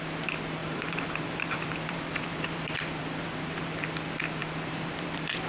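Scattered small plastic clicks and taps of a Nissan Murano remote key fob being handled while its metal emergency key blade is fitted back into the fob, with a sharper double click about three seconds in.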